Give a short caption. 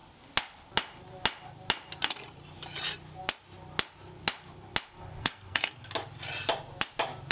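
Hand hammer forging a red-hot leaf-spring steel blade on a steel post anvil.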